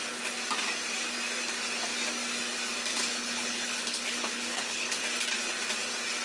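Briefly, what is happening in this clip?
iRoster 600 coffee roaster running with a steady motor and fan hum, with scattered sharp cracks at irregular intervals from the coffee beans cracking during the roast.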